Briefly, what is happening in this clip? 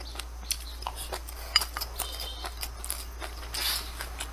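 Close-miked eating: a wooden spoon scraping and tapping a ceramic bowl of fried rice, and the mouth chewing, heard as a scatter of small irregular clicks over a steady low hum.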